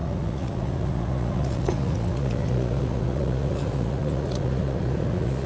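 Steady low machine hum in the background, with a few faint clicks as an electrical connector on top of a car's fuel pump module is pried and handled with a pick.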